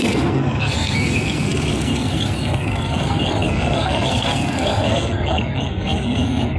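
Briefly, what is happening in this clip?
Radio-controlled monster trucks driving through snow, their motors making a wavering whine that rises and falls with the throttle.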